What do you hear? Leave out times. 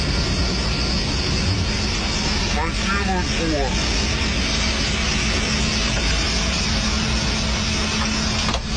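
Ka-52 attack helicopter's coaxial rotors and twin turboshaft engines heard from inside the cockpit: a loud, steady noise with a constant low hum.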